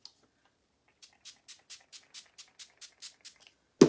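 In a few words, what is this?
rag rubbing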